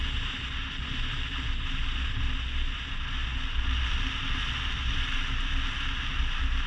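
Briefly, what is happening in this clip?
Vehicle driving up a gravel road.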